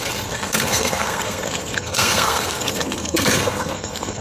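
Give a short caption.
Chicken curry bubbling in a kadai, with repeated sharp clicks and scrapes as a metal spatula stirs it against the pan.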